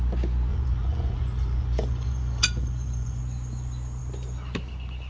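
A knife clinking a few times against a ceramic plate while roast breadfruit is sliced, the sharpest clink about halfway through, over a steady low mechanical hum.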